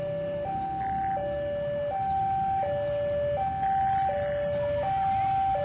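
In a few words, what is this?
level crossing alarm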